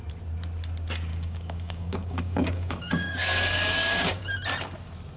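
Cordless drill with a socket extension running in short spurts, driving 10 mm bolts into a seat-side bracket. The loudest run is a whirring whine about halfway through, with small metallic clicks in between.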